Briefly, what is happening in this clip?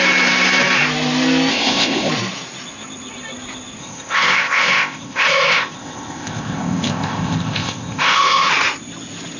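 Small gas engine of a handheld power tool cutting back overgrown shrubs.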